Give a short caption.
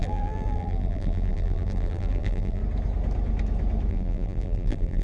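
Flatbed tow truck's engine running as the truck is driven a short way.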